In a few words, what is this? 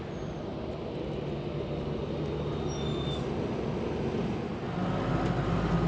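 tractor engine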